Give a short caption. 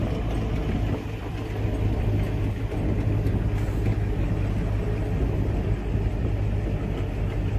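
Heavy earthmoving machinery at work, an excavator and a dump truck, with a steady low diesel engine drone.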